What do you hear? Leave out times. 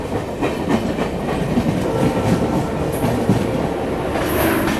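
Rail noise from a moving train heard at an open coach door: wheels clattering over rail joints amid the rush of another train passing close by on the next track.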